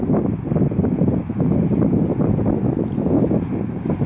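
Wind blowing across a phone's microphone: a loud, low noise that gusts unevenly.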